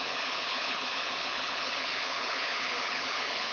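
Electric core drill, mounted on a column stand, running steadily as its bit bores into reinforced concrete: a loud, even motor whine.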